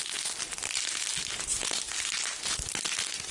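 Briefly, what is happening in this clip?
Blocks of gym chalk (magnesium carbonate) snapping and crumbling in bare hands: dense crackling crunches as chunks break.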